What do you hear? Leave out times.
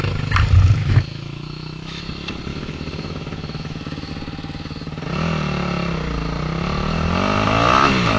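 Yamaha dirt bike's engine heard from a helmet-mounted camera while riding a rough trail: its pitch climbs and drops again and again as the throttle is opened and shut and gears change.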